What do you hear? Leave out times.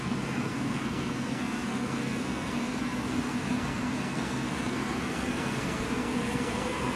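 Madrid Metro series 5500 train standing at an underground platform, its equipment giving a steady low electrical hum.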